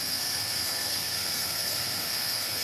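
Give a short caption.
General Electric J79 axial-flow turbojet running steadily in an engine test cell: a loud, even rush with a high, steady whine above it that does not change.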